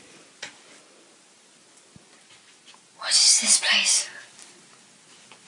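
A person whispering briefly, a breathy sound lasting just over a second near the middle, after a few faint taps at the start.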